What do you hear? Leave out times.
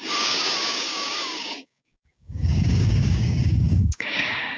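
A woman breathing out and sighing into a close headset microphone: three separate breaths.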